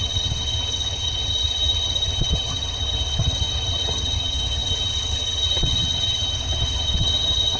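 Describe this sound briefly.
Insects droning steadily at a high pitch.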